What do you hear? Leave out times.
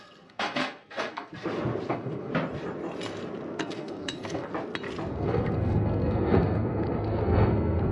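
Sharp clinks and knocks of metal tools in a blacksmith shop.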